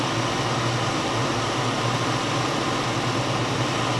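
Steady rushing hiss of blowing air with a constant low hum, from soldering-bench rework equipment running while a chip on a laptop logic board is reworked.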